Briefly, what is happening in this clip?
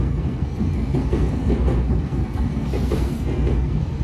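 JR East E259-series Narita Express passing through the station without stopping. Its wheels clack over the rail joints again and again.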